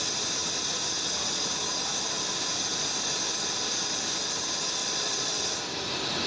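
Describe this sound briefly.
VTC60 CNC vertical lathe turning a wheel hub: a steady, loud hiss of machining noise from the spinning workpiece and cutting tool.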